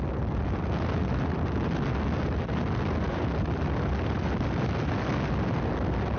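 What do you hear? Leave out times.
Loud, steady wind noise buffeting the microphone over the running engine of a harbor cruise boat under way.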